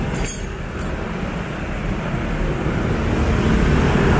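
Low rumble of motor traffic that builds steadily louder as a vehicle draws near, with a couple of faint short clicks near the start.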